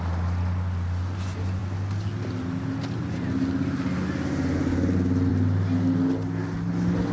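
An engine running steadily at an even speed, with a low hum and a slight waver in pitch.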